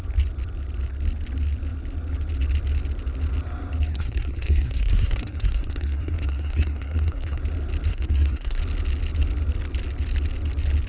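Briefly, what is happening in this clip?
Wind buffeting the microphone of a camera on a moving bicycle, with the rattle of tyres and bike over a loose gravel track.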